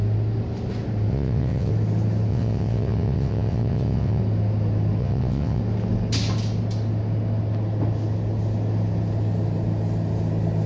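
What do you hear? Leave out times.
Scania K230UB bus's diesel engine running under way, heard from inside the cabin.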